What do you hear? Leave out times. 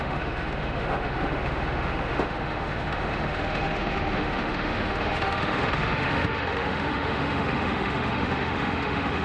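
Isuzu NPS 4x4 truck's diesel engine and drivetrain running close up as it crawls over rough ground.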